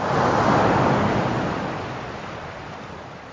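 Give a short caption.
A single ocean wave crashing onto a beach.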